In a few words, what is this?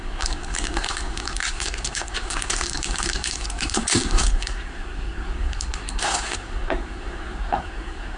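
snack wrapper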